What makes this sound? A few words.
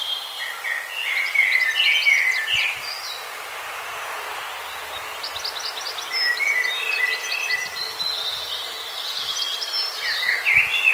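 bird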